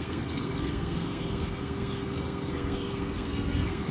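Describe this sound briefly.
Songbirds chirping and singing in many short calls over a steady low rumble of outdoor background noise.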